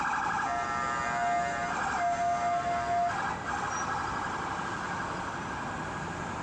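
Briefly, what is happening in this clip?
Police car siren cycling through its tones.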